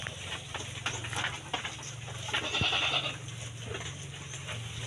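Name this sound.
sheep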